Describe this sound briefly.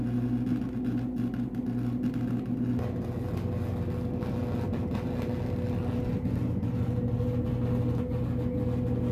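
Electric arc welding: the arc crackles and hisses over the welder's steady electrical hum.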